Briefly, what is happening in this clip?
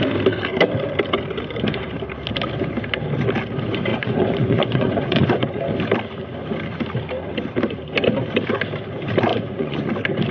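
Mountain bike riding over a rough dirt forest trail: a continuous rumble of the tyres on the ground, with frequent sharp knocks and rattles from the bike over the bumps.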